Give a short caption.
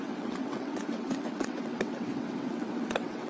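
Scissors cutting along the taped edge of a cardboard shipping box: scattered short snips and clicks of the blades over a steady hiss.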